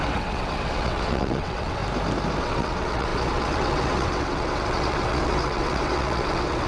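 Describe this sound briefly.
Caterpillar 3126 inline-six turbo diesel of a Chevrolet C7500 bucket truck running steadily, with a thin steady whine above the engine note.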